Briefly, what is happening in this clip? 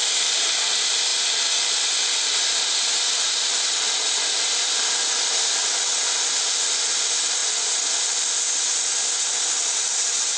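Longevity ForceCut 62i 60-amp plasma cutter, set to about 50 amps, cutting through 1-inch-thick metal plate: a loud, steady hiss of the plasma arc and air jet. It comes on suddenly as the arc starts and holds even throughout.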